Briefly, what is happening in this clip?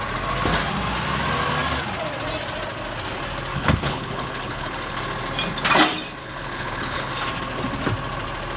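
Iveco Acco garbage truck running at idle while its automated side-loader arm lifts and empties wheelie bins, with a steady whine under the engine. There are several sharp bangs of bins and the arm against the body, and short air-brake hisses.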